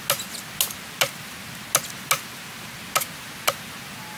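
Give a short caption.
A machete striking wood in sharp single blows at uneven intervals, some in quick pairs.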